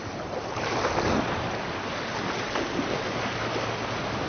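Small surf waves washing in and foaming over the sand at the water's edge, with wind on the microphone.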